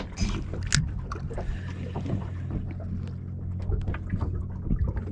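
Small fishing boat drifting with water slapping against the hull, over a steady low hum. Scattered knocks and clicks, with a sharp click about a second in.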